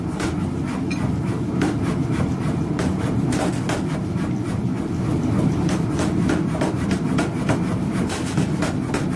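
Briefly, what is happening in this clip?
Mechanical power hammer forging a red-hot bar of old iron leaf: the ram strikes in quick, repeated blows over the steady drone of the machine.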